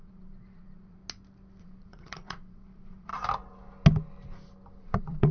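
Small wire cutters snipping thin ESC ground and signal wires to length: a few sharp, separate clicks, with a brief clatter of tools being handled about halfway through. A steady low hum runs underneath.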